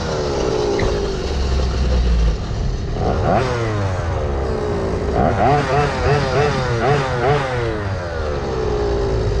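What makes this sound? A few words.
scooter engine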